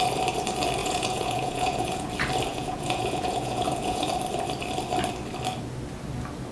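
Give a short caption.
A long, continuous sip of a drink from a paper cup.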